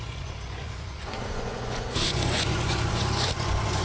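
Lid of a large aluminium cooking pot scraping and rattling against the pot's rim as it is shifted off after the rice water is drained, with one sharp knock about three and a half seconds in. A steady low hum runs underneath.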